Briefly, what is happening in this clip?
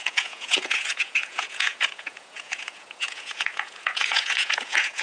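Stiff clear plastic blister packaging crinkling and crackling as it is handled and pulled apart by hand.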